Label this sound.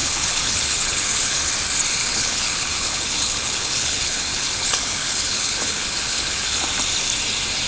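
frying oil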